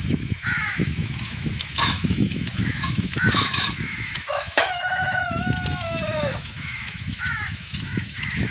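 A rooster crows once, about five seconds in: a long call that holds its pitch and then falls away at the end. Around it run a steady high insect drone with repeating short pips, crows cawing now and then, and a low rumbling noise.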